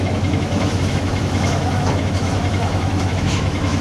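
Steady low machine hum, like an engine running at a constant idle, unchanging throughout.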